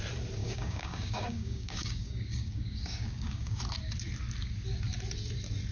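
Soft white glue-and-borax slime being stretched and folded by hand, giving faint, irregular sticky clicks and small tearing crackles over a low steady hum.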